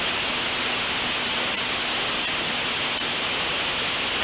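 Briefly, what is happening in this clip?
Electric motor and propeller of a Multiplex Heron RC glider running under power in a climb, heard from the onboard camera. The prop wash and airflow over the microphone make a loud, steady rushing noise.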